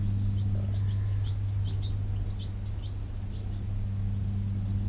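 Small garden bird chirping: a quick run of short, high notes starting about half a second in and lasting about three seconds, over a steady low hum.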